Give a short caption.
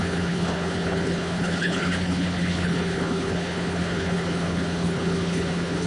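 Kobelco crawler excavator's diesel engine running at a steady speed, giving a constant, even drone.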